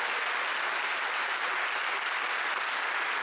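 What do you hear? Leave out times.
Loud, sustained applause from a large audience of delegates.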